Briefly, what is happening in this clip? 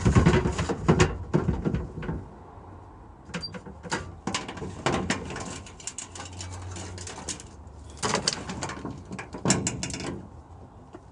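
Handling noise close to the microphone.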